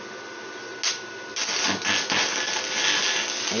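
Stick (MMA) welding arc from a Deko 200 inverter welder: a brief scratch of the electrode about a second in, then the arc catches about one and a half seconds in and burns with a steady hiss.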